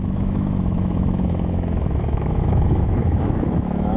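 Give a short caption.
Motocross bike engine heard from on the bike, revving hard and dropping back again and again as the rider opens and shuts the throttle and shifts through the race.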